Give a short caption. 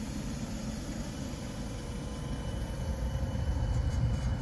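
Tram running on its rails: a steady low rumble with a faint motor whine.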